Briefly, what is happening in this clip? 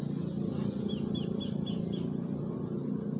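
A steady low motor hum, like an idling engine, runs throughout.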